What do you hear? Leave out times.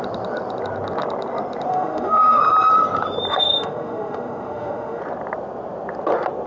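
Razor MX500 electric mini dirt bike on the move: a steady rush of motor, tyre and wind noise.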